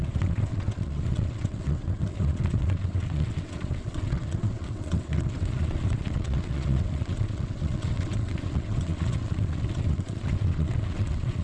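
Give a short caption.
Bicycle riding along a gravel path, heard from a bike-mounted camera: a steady low rumble of wind and tyre vibration, with scattered small ticks and rattles.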